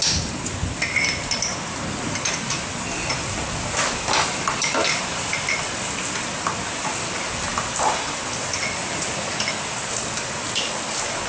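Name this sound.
socket wrench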